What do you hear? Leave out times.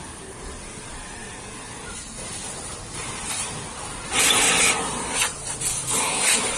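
Compressed air hissing from a hose-fed pneumatic tool.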